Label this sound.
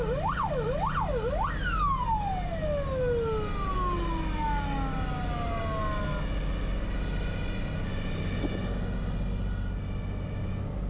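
siren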